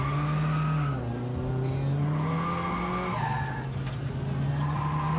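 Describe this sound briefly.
Drift car's engine revving up and down again and again through the corners, with long wavering tyre squeal from the sliding tyres, heard from inside the cabin.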